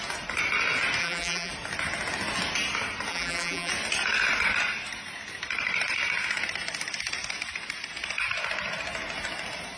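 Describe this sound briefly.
Stood-up playing cards and other small flat pieces toppling one after another in a domino chain on a tiled floor: a rapid, continuous pattering clatter that swells and fades in several waves.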